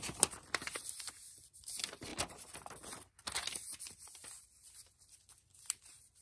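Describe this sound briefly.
A thin sheet of kami origami paper being folded by hand: irregular spurts of rustling and sliding as the sheet is moved, with sharp crinkles and clicks as fingers press the creases, broken by short pauses.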